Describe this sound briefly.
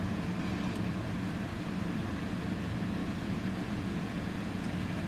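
A fan running with a steady, even hum, with a few faint light ticks.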